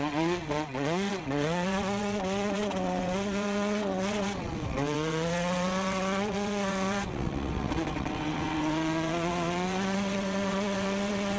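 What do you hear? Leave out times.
2004 Honda CR125R's single-cylinder two-stroke engine through a full Pro Circuit exhaust, ridden hard.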